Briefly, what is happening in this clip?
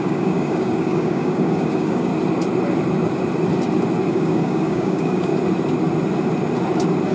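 Steady low rumble of an airliner cabin heard at a window seat on the ground, from the jet engines and cabin air running at low power, with a few faint ticks.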